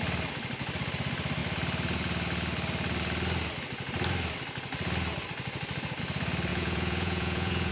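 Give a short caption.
2024 KTM 390 Duke's 399 cc single-cylinder engine running while stationary, idling between throttle blips.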